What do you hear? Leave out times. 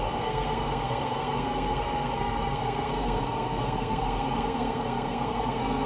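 Steady engine and air noise aboard a T-45 Goshawk jet trainer in low-level flight, its single Adour turbofan running at a constant setting, a steady hum and whine over a broad rush.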